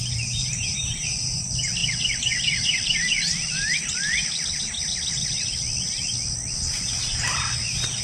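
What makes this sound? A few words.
turkey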